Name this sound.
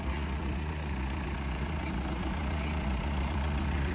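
car engine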